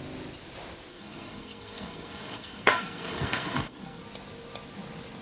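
Grooming shears snipping faintly while trimming the long hair around a dog's feet, with one louder sharp snip about two and a half seconds in.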